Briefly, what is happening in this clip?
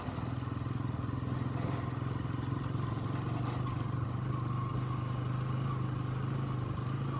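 Motorcycle engine running steadily while riding, its steady low drone unbroken throughout.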